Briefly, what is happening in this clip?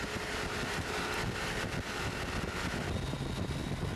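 Motorcycle engine running at road speed under a heavy rush of wind on the microphone, the engine note shifting in pitch a few times.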